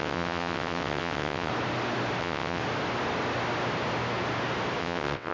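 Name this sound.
radio static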